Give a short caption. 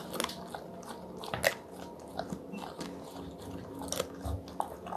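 Golden retriever crunching and chewing a pig-ear treat.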